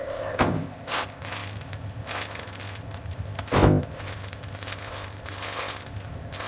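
A few dull thuds and knocks, the loudest about three and a half seconds in, over a low steady hum.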